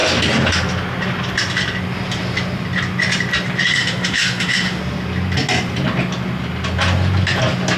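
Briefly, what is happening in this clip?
Scattered clicks and knocks of hard plastic parts being handled and pressed together as a new cam set and its stiff spring are fitted onto a washing machine's gearbox shaft.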